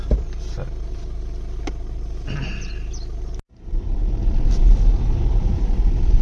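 Volkswagen car heard from inside the cabin: a steady low engine hum while stopped, then, after a cut about three and a half seconds in, a louder low rumble as it drives over a rough, puddled mud road.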